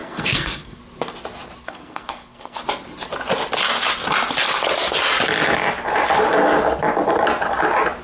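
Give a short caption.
Plastic blister pack and card backing of a spark plug thread repair kit being torn open and handled.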